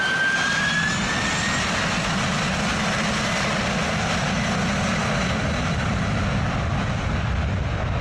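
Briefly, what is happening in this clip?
Twin-engine jet airliner's turbofan engines at takeoff thrust.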